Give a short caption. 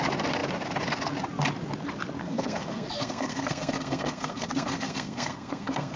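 Wet plastic air-conditioner parts, an air filter and a cross-flow blower wheel, being handled and set down, giving scattered knocks and clicks over a steady low hum.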